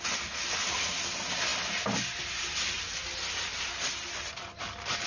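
Sheet of aluminium foil crinkling and rustling as it is unrolled, folded and creased by hand into a tray, a dense run of sharp crackles.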